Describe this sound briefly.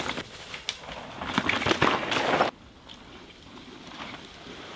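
Mountain bike tyres rolling and skidding over dry dirt, leaves and rocks as the rider passes, coming in several irregular noisy surges.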